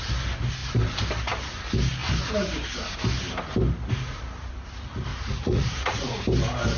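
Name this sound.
hand buffing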